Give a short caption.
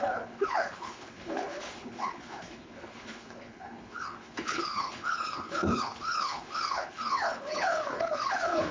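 A litter of five-week-old Brittany puppies whimpering and yelping, many short high cries, mostly falling in pitch, overlapping almost without a break.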